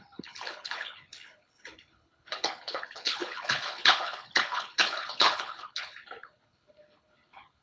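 Water splashing and sloshing in a small plastic tub as a toddler slaps at it with his hands: a short spell about half a second in, then a longer stretch of splashing from about two and a half seconds in to nearly seven.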